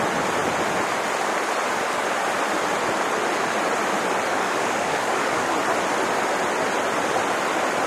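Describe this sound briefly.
Mountain stream rushing over rocks in small cascades: a steady, even rush of flowing water.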